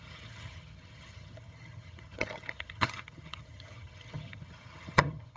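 Handling noise while a baby is being changed: soft rustle of clothing and a disposable diaper, with a few sharp clicks and knocks, the loudest about five seconds in.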